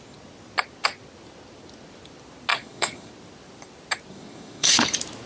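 A hammer stone knapping a prepared stone core. A few light, sharp clicks of stone on stone come first, then a hard strike about five seconds in that knocks off a long blade flake, with a short clatter after it.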